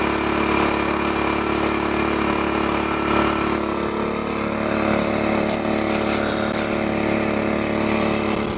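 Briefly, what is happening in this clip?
Small outboard motor running steadily, pushing a jon boat up a river, with water rushing along the hull.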